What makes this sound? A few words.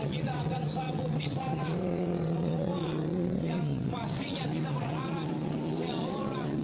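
motorcycle engine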